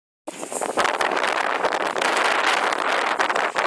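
Loud, steady scraping rush of a heavy draft sled's runners dragging over the ground while a team of Haflinger horses pulls it, with wind buffeting the microphone. It starts abruptly about half a second in.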